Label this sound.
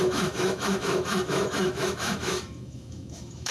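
hand saw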